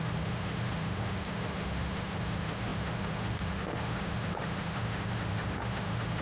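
Guinea pig rooting and nibbling in hay and making its small 'kopo-kopo' sounds: scattered soft clicks and hay rustles over a steady low hum.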